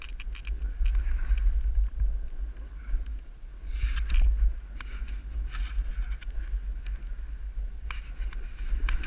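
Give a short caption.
Wind rumbling on a body-mounted camera's microphone as a rider descends through deep powder snow.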